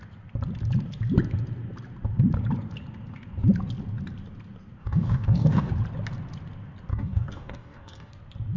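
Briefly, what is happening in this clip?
Underwater churning as a polar bear swims, heard muffled through the pool's viewing window.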